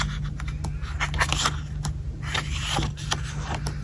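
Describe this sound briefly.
Glossy pages of a photobook turned one after another: soft, irregular paper rustles and flicks, a few of them sharper, over a low steady hum.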